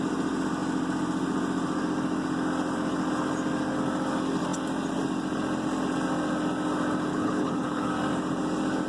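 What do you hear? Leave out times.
Kubota B2650 compact tractor's three-cylinder diesel engine running steadily, heard from the operator's seat, while the tractor drives carrying logs in its front loader bucket.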